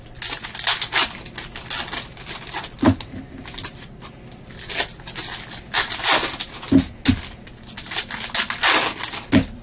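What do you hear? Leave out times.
Foil wrappers of 2019 Bowman baseball card packs crinkling and tearing as the packs are ripped open by hand, with now and then a soft knock.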